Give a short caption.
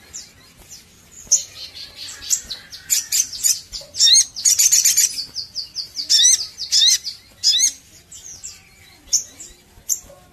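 Sunbird (sogok ontong) singing: high, sharp chirps and fast twittering trills that come in repeated loud bursts with short pauses between them.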